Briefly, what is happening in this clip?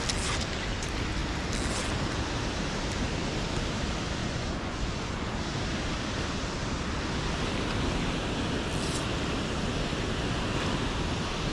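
Steady rushing of a high, fast river with water pouring from a dam spillway, a constant noisy wash with no pitch.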